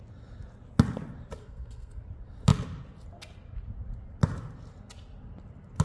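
A basketball bouncing on a hard court, four single bounces about a second and a half apart.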